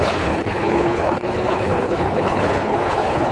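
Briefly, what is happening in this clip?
Electric subway train pulling out of an underground station: its motor whine rises in pitch as it gathers speed and the wheels clatter over rail joints as the cars pass. Later another train runs in along the platform.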